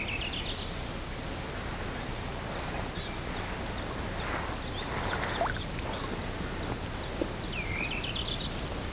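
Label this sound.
bird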